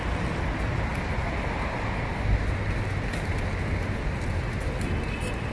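Steady outdoor rumble of wind on the microphone mixed with distant road traffic, with a few faint short high chirps.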